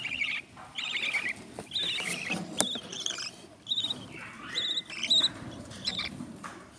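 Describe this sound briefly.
Budgerigars chirping.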